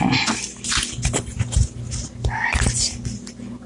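Handling noise on a phone's microphone: a string of irregular knocks, clicks and rustles as the phone is moved about.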